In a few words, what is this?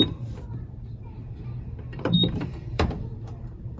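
washing machine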